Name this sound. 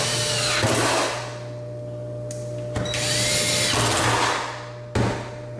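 power drill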